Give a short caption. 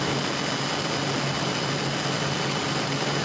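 Twin Scania 12-litre six-cylinder diesels of a prototype high-speed boat running steadily under way: a loud, even drone and rush, with a constant low hum and a few steady high tones.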